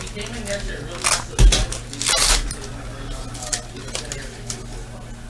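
Trading card pack being torn open and crinkled, with a thump shortly before the longest tear about two and a half seconds in. Quieter handling of the cards follows.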